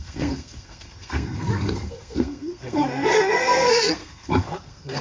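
Wild boar vocalizing: short grunts, then a drawn-out, wavering squeal about halfway through and another loud cry near the end.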